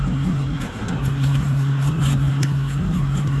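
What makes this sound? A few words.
carburetor parts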